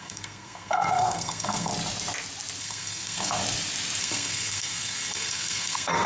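Diced courgette hitting hot oil in a frying pan: a loud sizzle starts suddenly about a second in and carries on steadily with fine crackling. Near the end there is a brief, louder ringing clink.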